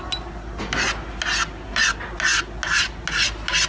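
A metal spoon scraping in a series of short strokes, about two a second, each opening with a light click, as raspberry sauce is scooped from a ceramic cup and swept out in streaks across a hard tabletop.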